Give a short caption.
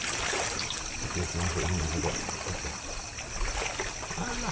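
Lake water splashing and trickling, with low murmured voices coming and going.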